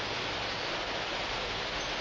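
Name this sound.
ambient noise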